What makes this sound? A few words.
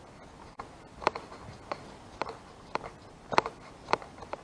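footsteps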